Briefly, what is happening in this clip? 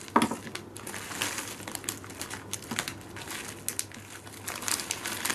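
Paper wrapping and a plastic snack bag crinkling and rustling as they are handled and opened by hand.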